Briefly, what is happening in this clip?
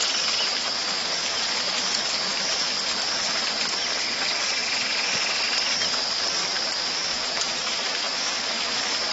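Steady rain falling on a river, a dense patter of drops, under a constant high-pitched insect drone.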